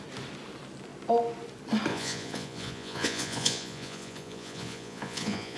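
Gloved fingers scraping and digging at hard-packed potting soil around the sides of a terracotta pot, working a potted aloe vera plant loose: faint, irregular scratching.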